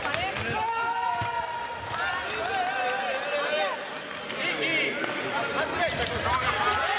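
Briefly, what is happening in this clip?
Indistinct voices in a large fencing hall, with sharp thuds and clicks of fencers' footwork on the piste.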